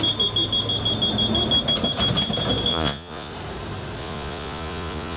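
Suburban electric train's door-closing warning: a rapid high-pitched beeping for about three seconds, cut off by one loud thud as the doors shut, over the steady hum of the train.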